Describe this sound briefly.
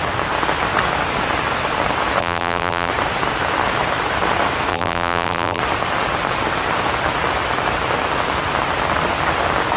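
Steady rain falling, a constant even hiss.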